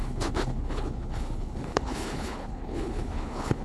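Steady low hum of an idling car heard from inside the cabin, with a few sharp clicks and light rubbing from handling in the car.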